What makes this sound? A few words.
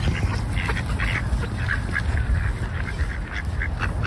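duck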